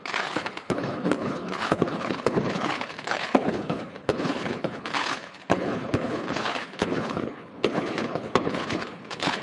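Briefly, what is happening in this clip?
A 36-shot, 25 mm consumer firework battery (cake) firing.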